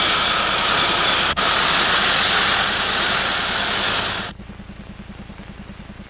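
Noise of a diesel freight train passing close, heard as a dull, hissy rush on an old film soundtrack. It cuts off suddenly about four and a half seconds in, leaving a quieter steady low hum.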